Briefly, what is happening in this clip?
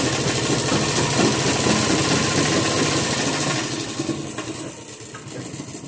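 Industrial lockstitch sewing machine running as fabric is stitched.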